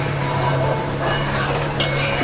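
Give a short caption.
Metal spatula knocking and scraping against a metal kadhai while stirring frying masala paste.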